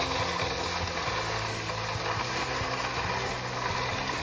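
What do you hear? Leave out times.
Brick-built toy tank dragged on a string over a dirt path covered in pine needles, its wheels rolling and scraping in a steady rough rumble.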